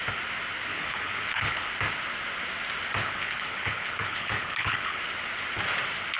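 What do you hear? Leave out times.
Irregular plastic clicks and knocks as an air filter is pressed and fitted onto a Stihl 290 chainsaw's carburetor.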